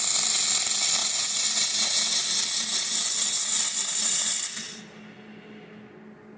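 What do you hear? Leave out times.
Robotic MIG welding arc crackling and sputtering steadily as the robot lays a weld, throwing spatter.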